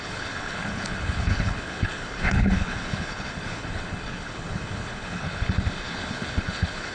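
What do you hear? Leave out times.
Small sea waves washing and lapping against shoreline rocks, with wind knocking on the microphone in low thumps.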